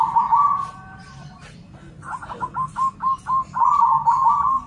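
Zebra doves (perkutut) cooing back and forth. A quick burst of coos comes at the start, then about two seconds in a run of short, clipped coos, roughly three a second, with calls overlapping around four seconds in.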